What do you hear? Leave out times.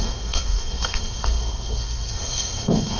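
Footsteps and handheld-camera handling noise: scattered light clicks and knocks.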